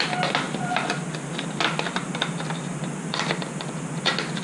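About a dozen irregular small clicks and taps of polymer and metal gun parts being handled and fitted together as a Sig P320 fire control unit is assembled into a PDW chassis.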